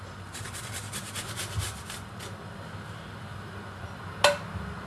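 Garlic cloves being grated on a hand-held metal grater: a run of quick scraping strokes about half a second in, a few more about two seconds in, then a single sharp click near the end.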